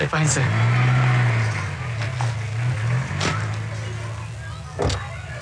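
A car engine running steadily with a low hum, with two sharp knocks about halfway through and near the end.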